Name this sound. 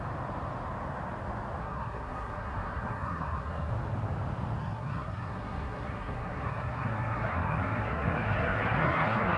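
jet airliner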